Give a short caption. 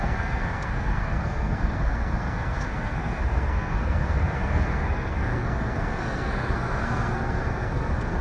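Steady vehicle and traffic noise: an even rumble with a low engine hum, unbroken throughout.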